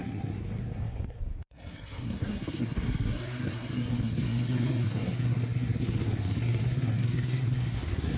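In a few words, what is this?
ATV engine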